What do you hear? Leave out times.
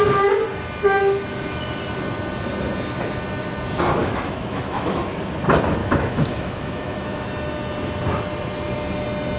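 JNR 201 series electric train.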